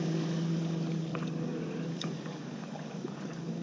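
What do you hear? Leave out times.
Boat motor droning steadily at one pitch, with a few sharp clicks over it.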